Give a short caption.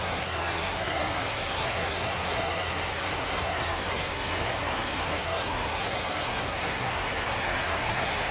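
Heavy rain falling steadily on dense tropical foliage, a constant even hiss.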